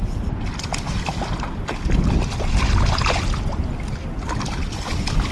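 Wind buffeting the microphone as a low rumble, with scattered small splashes and water crackle from a fish being played in the shallows.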